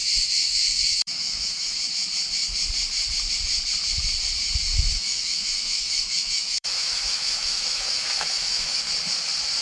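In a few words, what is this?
frying pan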